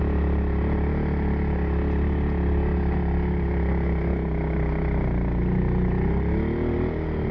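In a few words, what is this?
utility vehicle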